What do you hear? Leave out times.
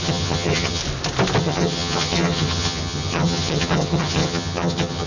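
Hailstones pelting a car's roof and windscreen during a severe hailstorm.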